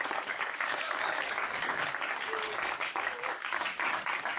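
Audience applauding: many hands clapping steadily at the end of a talk.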